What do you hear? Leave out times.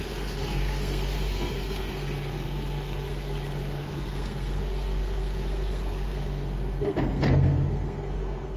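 Marinated chicken sizzling in a pot on an electric cooktop as it is stirred, over the cooktop's steady fan hum.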